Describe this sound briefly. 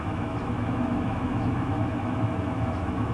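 A steady low mechanical hum with an even rushing noise over it, unchanging throughout, with a few faint light scrapes as a steel spoon serves rice onto a glass plate.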